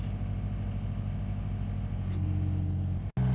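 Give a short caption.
A John Deere compact tractor's diesel engine running steadily while its front loader handles a chained log.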